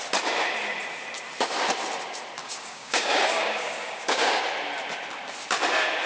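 Tennis ball struck with rackets in a rally: a sharp hit about every second and a half, with lighter ball bounces between, each ringing on in the reverberant tennis dome.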